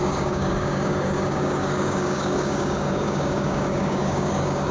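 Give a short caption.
JP60 mortar plastering machine running steadily, its motor and pump holding an even drone, while mortar sprays from the hose nozzle onto a wall with a continuous hiss.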